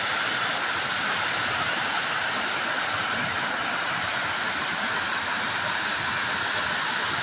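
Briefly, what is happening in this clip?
Steady rush of water from a waterfall and the stream below it, an even hiss with no change.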